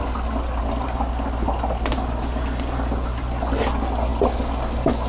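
Small circulator pump of a compost water-heater loop running with a steady low hum, water running through it. A few faint knocks near the end.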